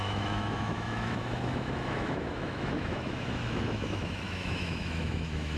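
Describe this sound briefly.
Motorcycle engine heard from an onboard camera, its pitch rising and falling as it accelerates and slows through bends.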